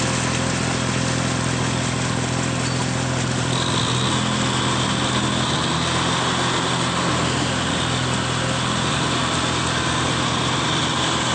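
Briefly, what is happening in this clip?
Old Kubota tractor's diesel engine running steadily as the tractor pulls a leveling board through a flooded paddy on iron cage wheels.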